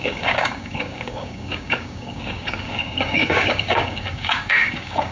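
Close-miked chewing of king crab meat in sauce: irregular wet mouth clicks and smacks, the loudest near the end.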